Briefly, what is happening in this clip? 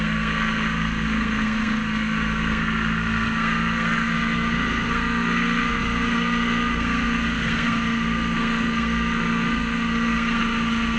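Vehicle engine running at road speed under a steady haze of tyre and wind noise.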